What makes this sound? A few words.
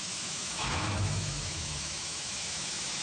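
mine locomotive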